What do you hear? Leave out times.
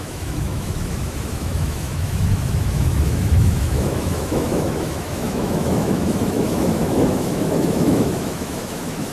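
Steady rain with rolls of thunder.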